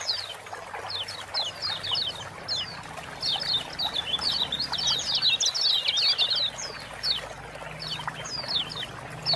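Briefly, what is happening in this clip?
Several kecial kuning white-eyes giving rapid, overlapping 'ciak-ciak' chip calls in busy bursts, over a steady background of running water.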